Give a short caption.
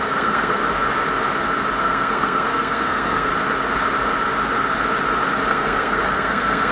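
Motorcycle cruising steadily at highway speed: a constant engine drone mixed with road and wind noise, with a steady high-pitched tone running through it.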